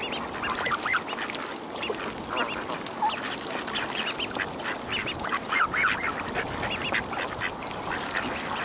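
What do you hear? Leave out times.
A flock of waterfowl calling: a dense chorus of many short, overlapping honking and quacking calls.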